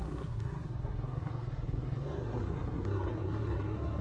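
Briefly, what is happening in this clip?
A motor vehicle's engine running steadily.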